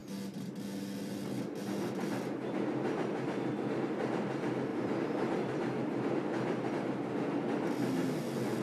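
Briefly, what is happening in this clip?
Chaotic oscillator circuit played through a loudspeaker.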